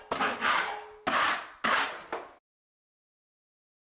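Drywall trowel scraping joint compound in three long rasping strokes, with a short squeak about a second in. The sound cuts off abruptly about two and a half seconds in.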